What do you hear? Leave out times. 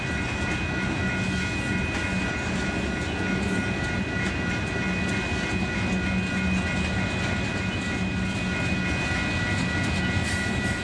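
Union Pacific manifest freight train's hopper and tank cars rolling past a grade crossing, a steady, loud rumble and clatter of steel wheels on rail. Steady high-pitched tones ring over the rumble.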